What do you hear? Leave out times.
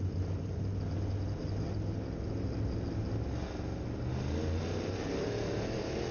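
Crate Late Model dirt race car's V8 engine heard from inside the cockpit at racing speed.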